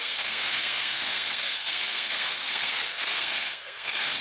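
Large plastic bag rustling as it is dragged up and off a tall floor-standing speaker, a long continuous rush for the first couple of seconds, then several shorter swells of rustling.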